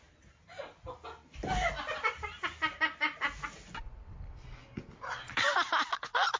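People laughing in high-pitched, cackling bursts, in two spells: one starting about half a second in, another near the end after a short lull.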